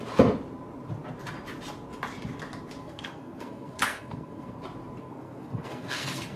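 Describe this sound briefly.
Unboxing handling noise: a Cisco Spark Room Kit camera bar being turned over and set down in its foam packing inserts on a desk, giving about four sharp knocks spread out.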